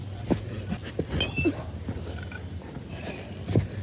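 Easton Beast USA baseball bat striking a ball with a short metallic ping about one and a half seconds in, followed by a duller knock near the end.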